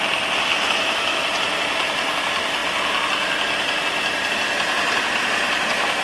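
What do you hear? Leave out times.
Tinplate 0m model train running past on metal track, carrying gauge 0 wagons and a coach on transporter trucks.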